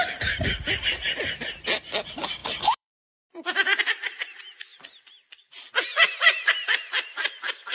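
Laughter that breaks off for half a second of silence near three seconds in, then resumes as high-pitched snickering in quick pulses, several a second.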